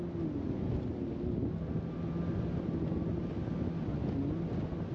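Bass boat's outboard engine running as the boat moves over choppy water, its pitch dipping briefly about a second in and again near the end, under heavy wind buffeting the microphone.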